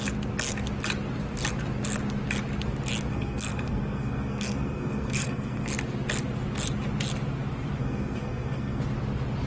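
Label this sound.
ratchet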